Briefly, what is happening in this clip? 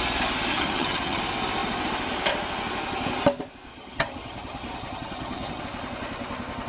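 SMG Champion sawmill's engine running steadily.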